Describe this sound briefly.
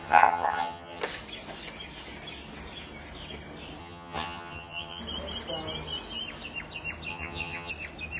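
Birds calling in the trees.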